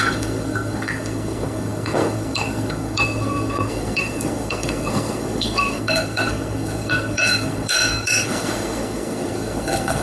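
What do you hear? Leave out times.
Wooden chopsticks clinking and tapping against a small glass bowl while beating egg, each sharp tap ringing briefly like glass.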